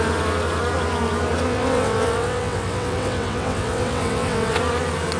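Many honey bees buzzing over an open hive and a frame of comb: a steady hum of several overlapping tones whose pitch wavers.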